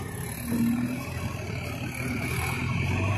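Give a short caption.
JCB 3DX backhoe loader's four-cylinder diesel engine running as the machine travels.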